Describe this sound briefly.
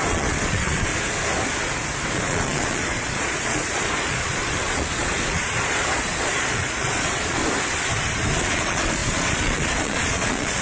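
High-pressure washer jet spraying water onto a truck's steel cargo body, a steady loud hiss and splash of water on metal.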